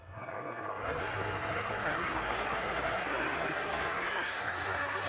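Drag race car engine at full throttle making a pass. The sound builds over the first second, then holds loud with its pitch climbing slowly.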